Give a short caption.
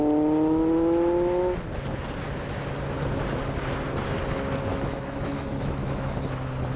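Yamaha XJR1300's inline-four engine heard from the saddle over steady wind noise.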